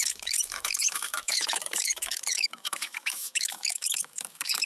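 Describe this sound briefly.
A plywood bed panel being handled and slid across a metal bed-frame beam: a rapid, irregular run of short squeaks, scrapes and small knocks of wood on metal.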